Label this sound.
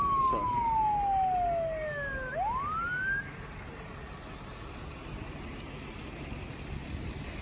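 siren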